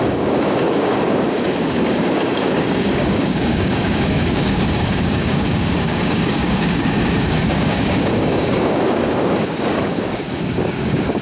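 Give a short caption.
Freight train of covered hopper cars rolling past at close range: steel wheels running steadily over the rails.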